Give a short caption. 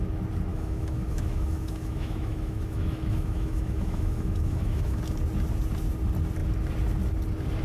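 Four-wheel-drive vehicle driving a mountain dirt road: a steady low engine drone and rumble.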